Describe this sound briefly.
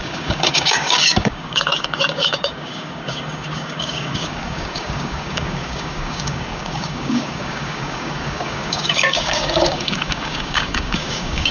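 Light metal clinks from a camping mug and stove being handled.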